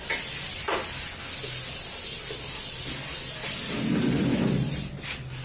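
Chalkboard duster rubbed back and forth across a chalkboard, wiping it clean, with a sharp knock about half a second in.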